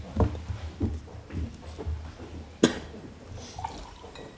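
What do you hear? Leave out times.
Footsteps on a hard floor with scattered clicks and knocks in a quiet room.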